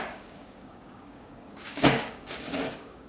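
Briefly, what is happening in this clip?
Crinkling plastic wrapper as an Oreo cookie packet is handled and torn open and the cookies are tipped into a plastic bag.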